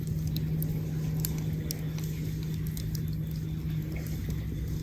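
Wood campfire burning in a metal fire ring, crackling with scattered sharp pops, over a steady low hum.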